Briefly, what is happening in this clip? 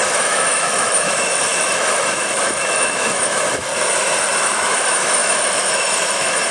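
Jet aircraft engines running: a loud steady rush with several high, unchanging whining tones, cutting in abruptly.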